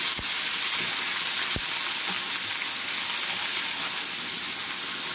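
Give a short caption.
Raw marinated chicken pieces sizzling steadily in hot olive oil in a frying pan while being stirred and turned with a wooden spatula.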